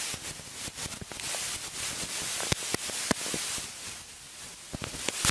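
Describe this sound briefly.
Crackling static noise full of sharp clicks.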